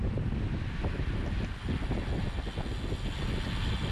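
Wind buffeting the microphone of a camera carried on a road bike riding at speed, with road noise from the tyres on asphalt: a loud, unsteady rush heaviest in the low end.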